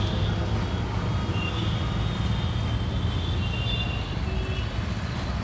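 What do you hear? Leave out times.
Steady road traffic noise: a continuous low rumble of passing vehicles, with a few faint high tones coming and going.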